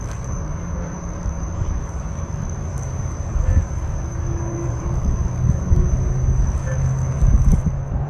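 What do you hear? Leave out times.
Wind rumbling on the microphone over open-air ambience while a baitcasting reel is cranked in.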